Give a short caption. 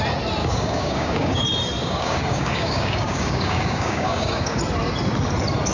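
Indoor youth basketball game: a ball dribbling on the court and spectators and players talking and calling out.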